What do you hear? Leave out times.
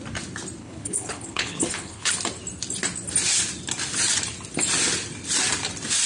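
Handleless bundle broom sweeping a concrete yard.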